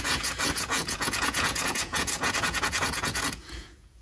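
A coin scraping the coating off a paper scratch card in rapid back-and-forth strokes, about seven a second, stopping shortly before the end.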